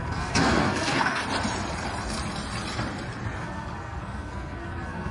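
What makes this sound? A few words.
vehicle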